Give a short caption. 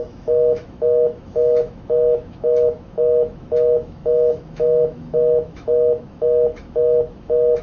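Telephone exchange signalling on the line: three short rising special-information tones.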